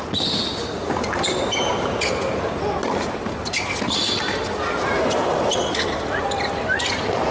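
A tennis rally on a hard court: a racket strikes the ball several times, each hit a sharp crack a second or more apart, with short squeaks of shoes on the court between the shots.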